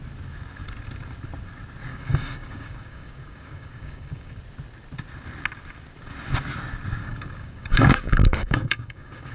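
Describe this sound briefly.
Scrapes and knocks from someone moving about on a rocky lake shore.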